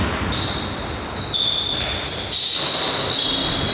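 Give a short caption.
Basketball game play in a large echoing sports hall: the ball bouncing repeatedly on the court, sneakers squeaking on the floor, and players calling out.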